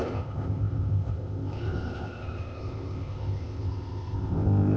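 Snowmobile's two-stroke engine running while riding, easing off a little around three to four seconds in, then rising in pitch as the throttle opens again near the end.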